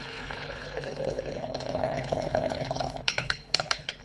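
Water poured into a glass French press over coffee grounds: a steady pour that grows louder as the press fills. Near the end comes a quick run of about eight sharp clicks.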